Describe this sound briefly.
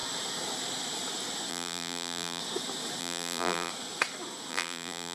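Steady high drone of forest insects.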